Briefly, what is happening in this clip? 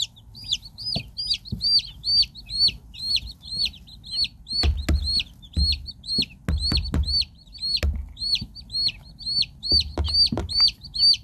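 Silkie chicks peeping steadily.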